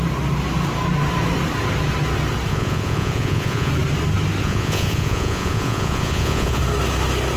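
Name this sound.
vehicle engine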